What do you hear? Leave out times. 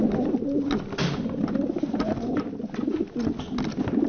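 Many racing pigeons cooing together in a loft, a continuous low murmur of overlapping coos.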